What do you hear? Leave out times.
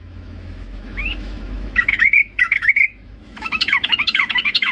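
Female yellow-vented bulbul calling.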